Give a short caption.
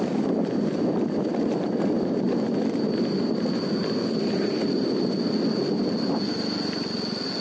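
Motorcycle ride on a narrow road: steady engine, road and wind noise.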